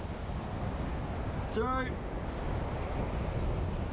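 Steady low noise of wind buffeting the microphone, mixed with the wash of surf on the beach.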